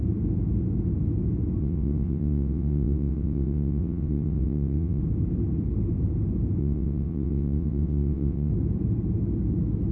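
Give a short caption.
Steady, deep rumble of a Boeing 737-800's CFM56 jet engines and airflow heard inside the passenger cabin, even throughout with no changes.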